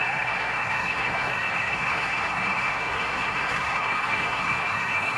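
Steady background din of a busy exhibition hall: many people chattering at once, with no single voice standing out, over an even engine-like hum.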